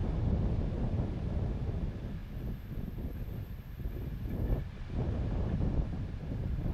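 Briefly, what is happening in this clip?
Wind buffeting the microphone, a low rumble that rises and falls in gusts, with a compact tractor's engine running beneath it.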